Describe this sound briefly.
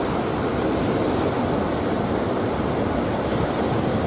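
Heavy ocean surf: large waves breaking and foaming one after another, making a steady, unbroken wash of water noise.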